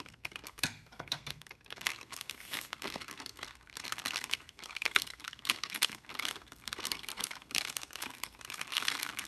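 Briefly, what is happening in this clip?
Crinkling and rustling of a foil anti-static bag handled by hand as a new hard drive is unwrapped, coming in spells with quieter pauses between.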